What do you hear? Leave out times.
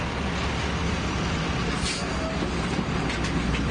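Car driving along a road: steady engine and road noise with a low droning hum.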